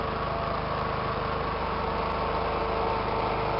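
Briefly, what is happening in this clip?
Tractor-drawn centrifugal nebulizer sprayer at work.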